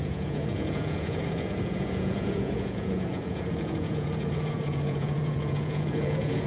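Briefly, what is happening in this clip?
Interior of a 2006 Orion VII hybrid transit bus on the move: the hybrid drivetrain hums steadily, its pitch gliding up and down as the bus speeds up and slows, over road noise and rattles.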